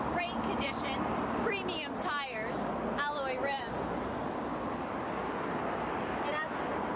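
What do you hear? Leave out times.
Steady road-traffic noise, an even rushing haze with a low hum under it.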